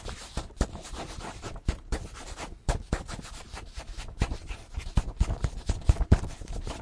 FX Paper moving but not folding
moving leaflets of paper around... pretend to write something on them too for some shi shi shi.